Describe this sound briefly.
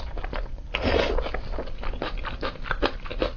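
A person slurping and chewing thick noodles in spicy sauce: a steady run of wet mouth smacks and clicks, broken by a few longer slurps.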